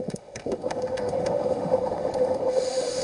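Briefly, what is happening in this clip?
Muffled underwater noise picked up through a camera housing.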